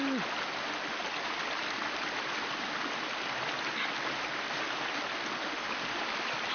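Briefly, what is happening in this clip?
Shallow rocky stream running steadily over stones.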